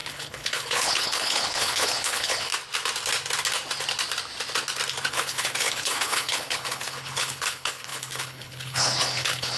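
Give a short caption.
Two-player Iron Man vs Hulk Superhero Slam fighting toy clacking rapidly as its plastic punch controls are mashed, a dense run of clicks with a few brief pauses, over a faint steady low hum.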